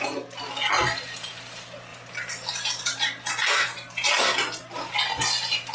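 Trading card packs being opened and stiff chrome cards handled on a table: about five sharp clicks and slaps of cards and packs, with paper and foil wrappers rustling in between.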